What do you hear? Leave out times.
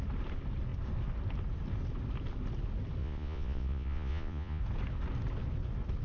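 Steady wind rumble buffeting the microphone, a loud, even low roar without breaks.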